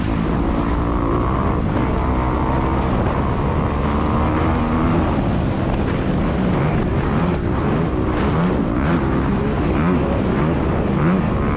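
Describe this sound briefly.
Motocross dirt bike engine revving hard and dropping back over and over, its pitch rising and falling as the throttle opens and closes through a practice lap. It is heard close from a GoPro on the rider, over a steady rushing noise.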